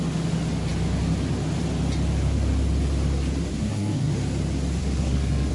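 Passenger boat running at speed: a steady low engine drone under a constant rush of churning wake water and passing air.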